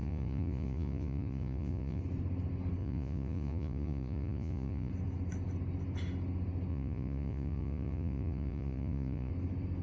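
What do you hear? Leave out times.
Interior sound of a ScotRail Class 170 Turbostar diesel multiple unit running at speed: a steady low hum from its underfloor diesel engine and transmission, with wheels running on the rails.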